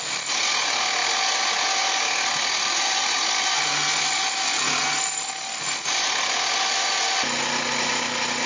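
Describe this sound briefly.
Mini mill running with an end mill cutting a slot in a steel trigger guard blank: a steady motor whine with the rasp of the cut. The tone and level shift a few times.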